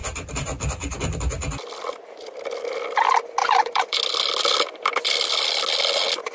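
Pointed nippers scratching the metal positive terminal cap of an 18650 lithium-ion cell in quick rasping strokes, roughening the cap so solder will stick. The strokes grow louder from about two and a half seconds in.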